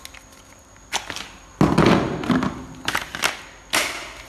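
Hard plastic clicks and knocks from a Hitachi FDS 12DVA 12V cordless drill driver being turned over in the hands. There is a light click about a second in, a loud clatter about two seconds in, a few small clicks after it, and one sharp click near four seconds.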